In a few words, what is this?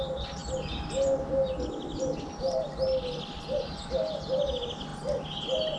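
crow wings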